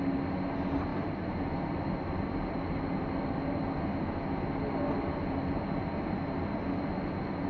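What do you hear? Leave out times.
Hydraulic excavator's diesel engine and hydraulics running steadily under working load while digging and loading, heard from inside the operator's cab as a constant drone with a steady hum.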